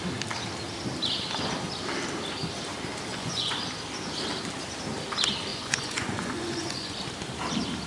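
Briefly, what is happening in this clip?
A horse cantering on the sand footing of an indoor arena, its hoofbeats muffled by the sand. High bird chirps come at intervals, with a few sharp clicks.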